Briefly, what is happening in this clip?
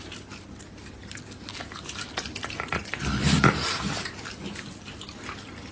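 Raccoon chewing food taken from a hand: faint, irregular bites and mouth clicks.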